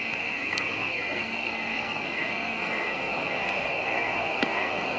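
Night insect chorus: a steady high trill overlaid by a second call that pulses evenly a couple of times a second, with a few faint clicks.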